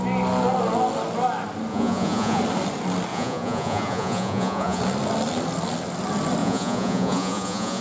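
Several demolition derby cars running hard, their engines revving up and down as they push against each other in the dirt, with crowd voices mixed in.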